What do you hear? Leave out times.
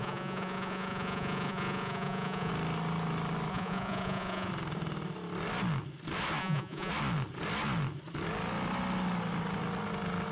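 Ducati Desmosedici MotoGP race bike's desmodromic V4 engine idling on a paddock stand.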